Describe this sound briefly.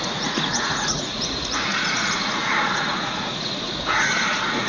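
Outdoor wild ambience.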